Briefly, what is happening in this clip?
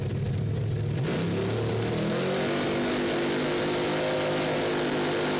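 On-board sound of a drag racing car's engine. It idles, revs up and holds high revs.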